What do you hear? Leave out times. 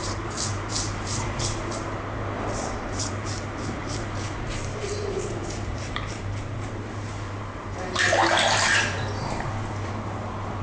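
Green Cult safety razor with a Wizamet Super Iridium blade scraping through lathered stubble in a quick series of short, crisp strokes.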